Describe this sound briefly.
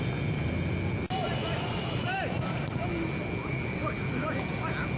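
Outdoor football-pitch ambience.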